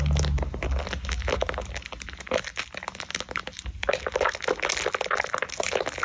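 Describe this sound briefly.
Hands squeezing and kneading thick Dove shea butter soap lather, the foam crackling and popping densely as it is worked.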